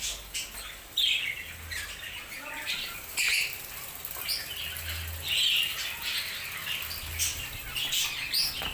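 Caged budgerigars chattering: many short chirps and squawks, with a few sharp clicks, the loudest about one and three seconds in.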